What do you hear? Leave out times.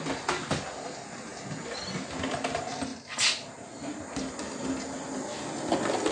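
O gauge model pannier tank locomotive (London Transport L94) running along the track and through the points, its motor and wheels making a steady rolling rumble with a faint hum. A few sharp clicks sound as the wheels cross the points.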